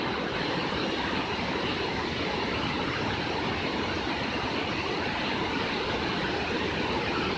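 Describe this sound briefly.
Water pouring over a river weir, a steady rushing of falling white water that does not change.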